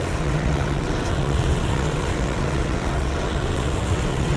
Soundscapes > Urban
The distant, monotonous humming of wind turbines on a cold day, near Vitteaux. Far away a tractor. 2 x EM272 mics